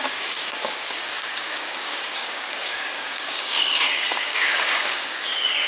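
Forest ambience with scattered small clicks and crackles, and from about halfway in several high, thin, whistle-like animal calls, each holding a pitch and then stepping down.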